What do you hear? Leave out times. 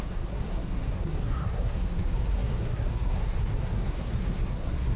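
Wind buffeting the microphone: a loud, steady low rumble. A thin, steady high tone with faint, regularly repeating chirps sits above it.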